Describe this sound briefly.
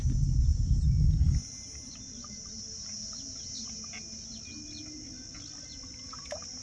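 Open-air ambience over water: insects drone steadily on one high pitch, with scattered bird chirps.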